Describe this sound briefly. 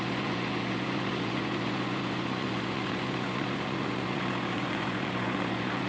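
Viking aircraft engine in a Rans S-19 running steadily on a ground run, turning its propeller.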